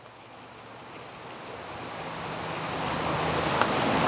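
A rushing noise that grows gradually louder, with a faint low hum joining about halfway through.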